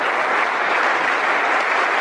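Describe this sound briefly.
A roomful of people applauding, dense and steady clapping with no break.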